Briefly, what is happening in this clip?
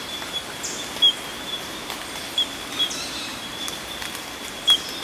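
Cloud-forest ambience in fog.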